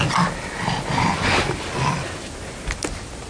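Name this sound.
baby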